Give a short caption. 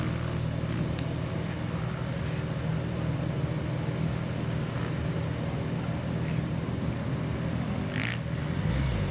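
A Nissan GT-R and a 2014 Porsche 911 Turbo S rumbling low at the drag-strip start line.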